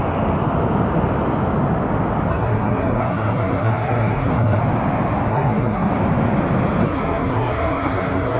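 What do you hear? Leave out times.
Jet noise from a Boeing 787 Dreamliner on landing approach: a steady rushing roar from its turbofan engines as it closes in. It swells slightly as it nears, with a slow sweeping shift in its tone.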